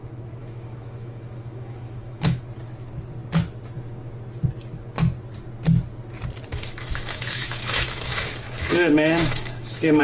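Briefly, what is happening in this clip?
Trading cards being handled and flipped through, with scattered sharp clicks of card edges, and two stretches of crinkling from a card pack's wrapper.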